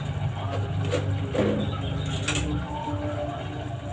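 A spoon and a plastic salt container being handled while salt is spooned out: a few light clicks and knocks, about one, one and a half and two and a half seconds in, over a low steady hum.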